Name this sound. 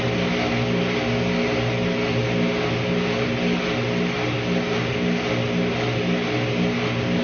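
machine hum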